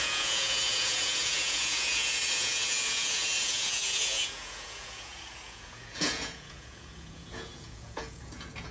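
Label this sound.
angle grinder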